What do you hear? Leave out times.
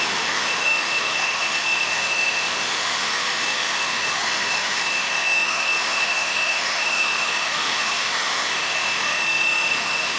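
Industrial rug-washing machine running: a steady rushing noise with a constant high whine.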